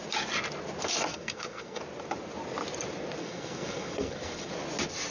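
Scattered plastic clicks and taps, with light rustling, as the storage lid of a 2015 Audi A4's rear centre armrest is handled. The sharpest knock comes about four and a half seconds in.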